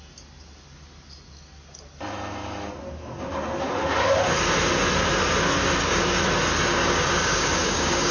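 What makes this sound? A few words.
power tool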